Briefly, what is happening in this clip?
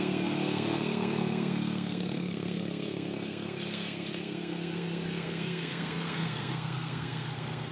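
A motor vehicle engine running steadily with an even, low hum.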